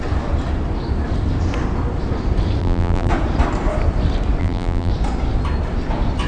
Buzludzha, Bulgaria, inside hall - Buzludzha, Bulgaria, large hall 4
Part four of the concert of remnants of the house of communism
15 July 2019, 12:36